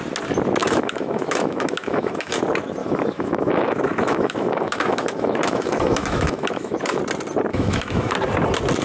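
Skateboard wheels rolling on concrete, with frequent sharp clacks and knocks of the board, as a skater tries backside tailslides on a skate-park box.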